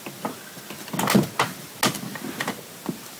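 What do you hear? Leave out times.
A kitten's claws scratching and tapping at a wooden drawer and fabric as it plays and bites: irregular light clicks and scrapes.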